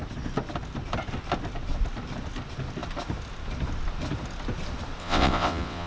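Holden Cruze gear knob being screwed by hand onto the threaded manual gear lever: a run of small irregular clicks and rustles, with a slightly busier cluster about five seconds in, over a low rumble.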